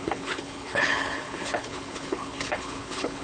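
Fingertips and nails pressing and tapping a paper towel down onto a small plastic makeup pan: faint, irregular soft clicks, with a brief paper rustle about half a second in.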